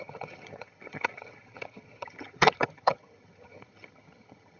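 Water splashing and sloshing at the pond's edge with irregular sharp knocks from handling, the loudest pair of knocks a little past halfway.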